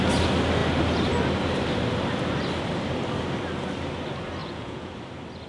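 Busy city street ambience: a low traffic rumble under the indistinct chatter of passers-by, fading out steadily toward silence.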